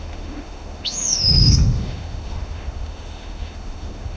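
Shepherd's whistle commands to the sheepdog. Each blast sweeps up quickly and then holds a steady high note for under a second. There is one about half a second in and another near the end.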